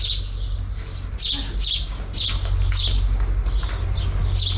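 A small bird chirping over and over, a short high chirp roughly every half second, with a low steady hum underneath that grows louder about halfway through.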